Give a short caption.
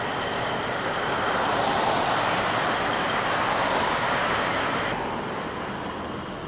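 Semi truck running close by: a steady, hissing engine noise that swells slightly.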